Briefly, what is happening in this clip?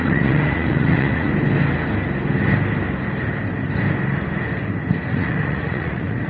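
A steady motor drone: a low rumble with a constant high whine, running without a break.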